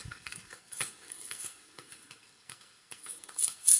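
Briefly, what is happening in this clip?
Electric pepper mill grinding peppercorns.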